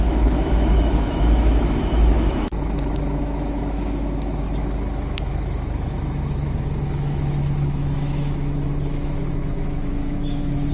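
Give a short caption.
Steady hum of a Scania multi-axle sleeper bus standing with its engine and air conditioning running, heard inside the cabin.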